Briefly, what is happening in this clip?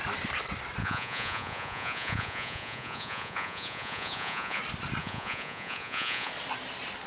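Doberman puppies playing over a rag on grass: scuffling and sniffing, with many scattered small clicks and short, high-pitched puppy sounds.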